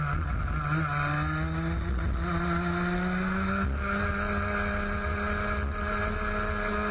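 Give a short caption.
Vortex ROK 125cc two-stroke kart engine running at race pace, heard from onboard: its pitch climbs as the throttle opens down the straights and drops away when the driver lifts for corners, over and over.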